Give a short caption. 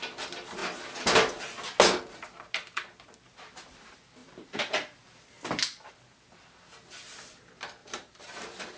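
Handling of a Lenovo ThinkPad X230T laptop: a run of clacks and knocks as it is opened and a plug or USB device is pushed into its side.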